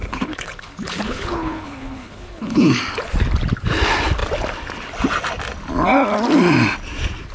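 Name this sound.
fish splashing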